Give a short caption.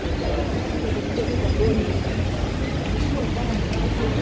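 Busy city-street ambience on foot: background chatter of passers-by over a steady low rumble of traffic and wind on the microphone.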